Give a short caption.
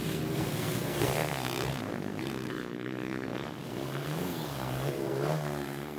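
Several motocross dirt bikes racing past, their engines revving up and down through the gears, with pitch rising and falling as each bike goes by. A steady low engine drone runs underneath.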